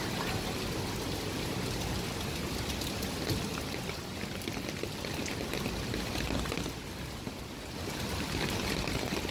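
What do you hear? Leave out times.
Steady rain falling on wet pavement and road.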